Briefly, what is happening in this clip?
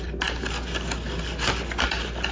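Chopsticks tapping and scraping against a plastic candy tray: scattered light clicks and small rustles at irregular intervals, over a faint steady low hum.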